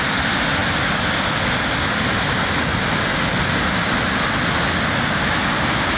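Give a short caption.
Fast-flowing floodwater in a swollen river rushing and churning as a steady, unbroken noise.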